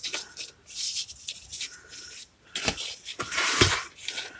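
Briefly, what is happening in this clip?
Paper and cardstock being handled and worked, in irregular bursts of rustling with quiet gaps between.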